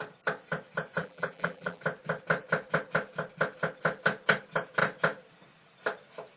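Kitchen knife chopping through cucumber onto a wooden cutting board in a fast, even rhythm of about five strokes a second, then a short pause and a few more chops.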